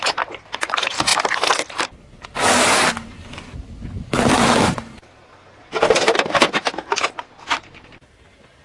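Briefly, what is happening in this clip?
A car tyre rolling over and crushing a run of different objects, heard as about ten short bursts of crunching and crackling with quieter gaps between.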